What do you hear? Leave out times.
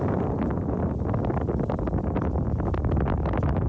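Wind buffeting the microphone of a camera carried by a skier going downhill.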